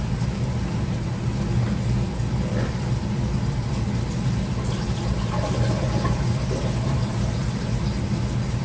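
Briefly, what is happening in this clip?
Steady low hum.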